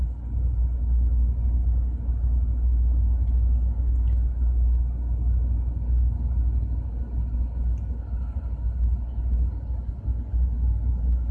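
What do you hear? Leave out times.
Steady low rumble of running machinery, with a faint steady hum above it: ship's engine-room background noise.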